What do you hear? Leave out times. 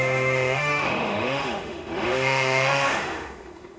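Chainsaw running at high revs.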